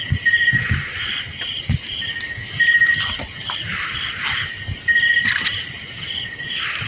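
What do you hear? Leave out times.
Night chorus of crickets and other insects: a steady high trill.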